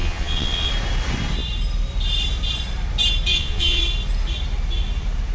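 Steady low engine and road rumble heard from inside a moving vehicle in slow town traffic, with several short, high-pitched horn beeps from the surrounding traffic.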